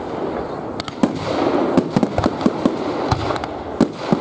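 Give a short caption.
Fireworks display: aerial shells bursting overhead in a constant rapid run of sharp bangs and crackles.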